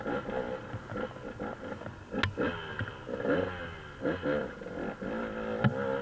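Off-road vehicle engine running at changing revs over rough ground, with two sharp knocks, the louder about two and a half seconds in and another near the end.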